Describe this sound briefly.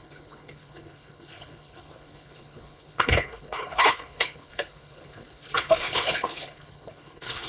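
Dishwashing at a kitchen sink: the tap runs, and dishes and cutlery clink and knock against the sink.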